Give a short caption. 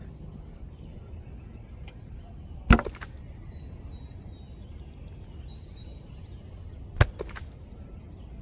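A miniature tractor's small electric motor spins a toy circular saw blade steadily.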